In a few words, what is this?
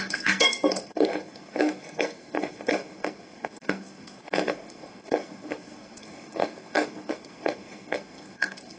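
chewing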